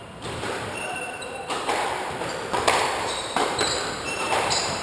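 Squash rally: the ball struck by rackets and smacking off the court walls, sharp echoing hits about once a second, with short high squeaks of sneakers on the wooden floor between them.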